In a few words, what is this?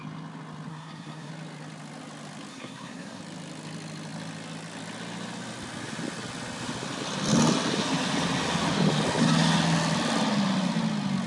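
tractor engine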